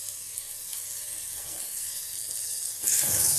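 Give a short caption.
Diced snake gourd sizzling in oil in a stainless steel pot on a gas stove.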